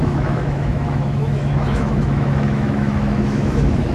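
Steady low mechanical hum holding two tones, under the general noise of a busy footbridge crowd.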